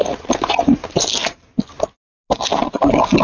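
Foil trading-card pack wrapper crinkling and crackling as it is torn open and handled, in irregular bursts with a short pause about one and a half seconds in.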